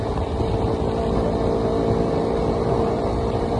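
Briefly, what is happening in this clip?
Suzuki Raider R150's single-cylinder four-stroke engine running at steady cruising speed with wind rushing over the microphone.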